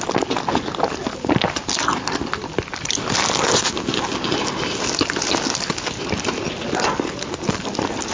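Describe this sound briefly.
Biting and chewing crunchy sesame-crusted buns close to the microphone: irregular crisp crunches, several sharp ones standing out, with quieter chewing between.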